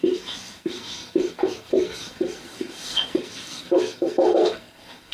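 A whiteboard marker writing on a whiteboard: a string of short, irregular strokes, loudest in a quick cluster about four seconds in.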